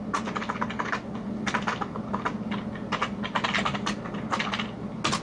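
Typing on a computer keyboard: irregular keystrokes, some in quick runs, while a function name is typed into a code editor.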